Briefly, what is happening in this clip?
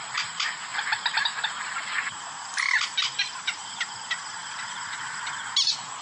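Recorded common moorhen calls used as a hunting lure.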